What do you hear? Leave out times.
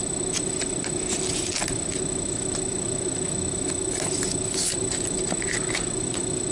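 Baseball cards and rigid plastic card holders being handled on a table: scattered light clicks and short rustles.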